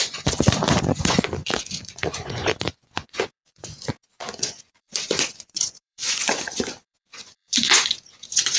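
Fresh fava bean pods being snapped and torn open by hand and the beans shelled out, with rustling of the pile of pods: a run of irregular crisp snaps and tearing sounds, the sharpest about seven and a half seconds in.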